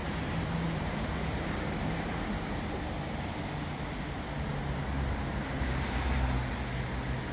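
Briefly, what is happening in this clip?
Steady rain under city traffic.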